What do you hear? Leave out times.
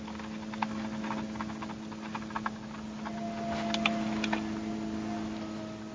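Muscovy ducklings pecking at a red plastic feed dish: a faint, quick, irregular patter of bill clicks and taps, over a steady low hum.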